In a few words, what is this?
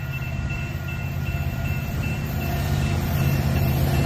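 freight train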